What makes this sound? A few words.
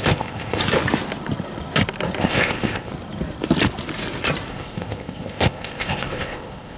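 digging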